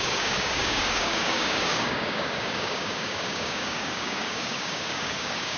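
Small stream running over rocks: a steady rushing hiss of water. About one and a half seconds in, the highest part of the hiss drops away suddenly and the sound turns slightly duller.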